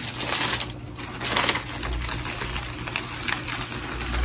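Thin plastic bag crinkling and rustling in quick, irregular crackles as it is worked off a potted plant.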